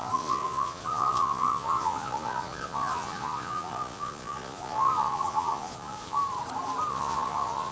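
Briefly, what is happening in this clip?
Many zebra doves (perkutut) cooing at once, their trilled coo phrases overlapping without pause.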